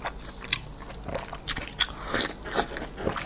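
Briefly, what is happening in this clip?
Close-miked mouth sounds of biting into and chewing a soft red sausage.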